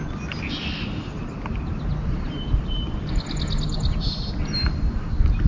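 Small birds chirping and whistling, with a quick trill of about seven notes a little past halfway, over a steady low rumble.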